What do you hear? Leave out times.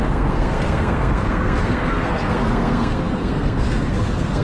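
Steady road traffic from cars driving past on a busy city street, heard from the pavement beside the road, with a low rumble of wind on the microphone.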